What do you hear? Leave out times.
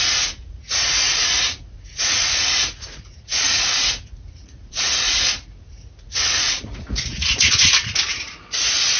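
Aerosol can of Tamiya AS-29 spray lacquer hissing in about nine short bursts with brief pauses between, as paint is laid on in passes.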